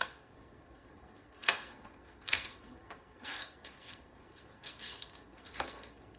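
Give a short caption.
Green bamboo being split lengthwise with a bamboo-splitting knife: a string of sharp cracks and short crackling runs as the split travels along the grain, about ten in all at uneven intervals.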